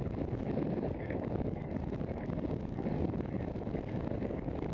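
Wind rumbling on a helmet camera's microphone as a horse gallops, with faint hoofbeats ticking about twice a second beneath it.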